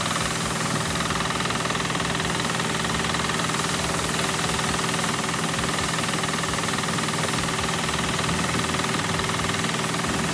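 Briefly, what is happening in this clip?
Pasquali two-wheel tractor engine running steadily under load, driving a small stationary threshing machine through a PTO shaft as sheaves of wheat are fed through it.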